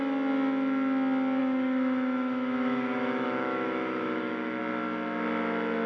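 L138 two-rotor electric siren sounding, its high-tone and low-tone rotors together giving a loud chord of tones that sinks slowly in pitch.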